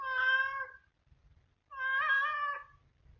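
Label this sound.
cat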